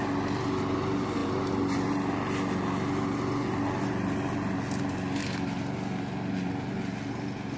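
Lawn mower engine running steadily as it cuts grass, growing slightly fainter toward the end.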